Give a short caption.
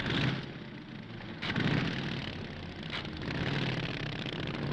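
Car engine and street traffic noise.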